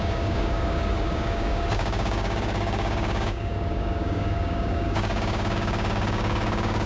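GAU-21 .50-calibre door machine gun on a UH-1Y Venom helicopter firing rapid bursts: one about two seconds in and another starting about five seconds in. The helicopter's steady rotor and engine noise runs underneath.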